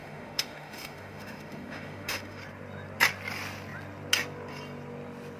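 A spade working a pile of potting soil mix on a plastic sheet: sharp clinks and scrapes of the blade, four or five times, with a short rustle of tossed soil about three seconds in. Faint high chirps repeat in the background.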